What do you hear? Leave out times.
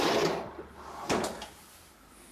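A wooden closet door being handled and moved by hand.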